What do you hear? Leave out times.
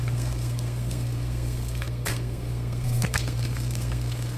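Hand crushing and crumbling blocks of plain white gym chalk: soft crunching and powdery crackling, with scattered sharp snaps as pieces break. A steady low hum runs underneath.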